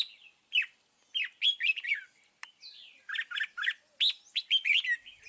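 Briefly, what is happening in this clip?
Red-whiskered bulbul singing.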